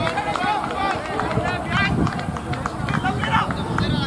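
Cricket players' voices calling and shouting across the field, the words not picked out, over a steady low rumble.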